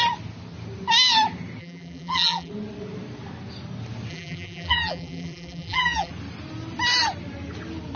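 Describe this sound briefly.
Newborn kitten meowing.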